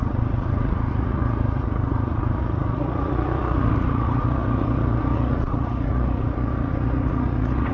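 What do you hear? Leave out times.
Dirt bike engine running under way on a rough trail, heard from the bike itself, its revs stepping up and down as the rider works the throttle and gears.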